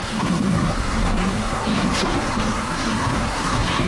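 Wind gusting on the microphone, an uneven low rumble, with one sharp click about two seconds in.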